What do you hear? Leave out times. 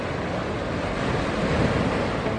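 Ocean surf breaking and washing over shoreline rocks.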